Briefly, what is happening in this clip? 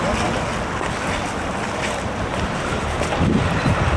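Outdoor background.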